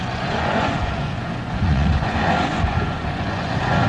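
A racing car's engine running hard on a hillclimb run, its pitch wavering slightly, heard over the hiss of an old VHS recording.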